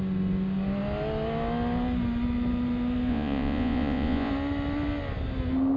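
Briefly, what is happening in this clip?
Sportbike engine recorded onboard at high revs, its pitch climbing steadily under hard acceleration.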